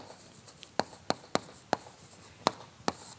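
Chalk writing on a chalkboard: about eight short, sharp taps as the chalk strikes the board stroke by stroke while a word is written.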